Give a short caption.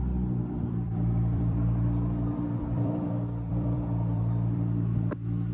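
Lamborghini Huracán LP 610-4's 5.2-litre V10 idling steadily just after start-up.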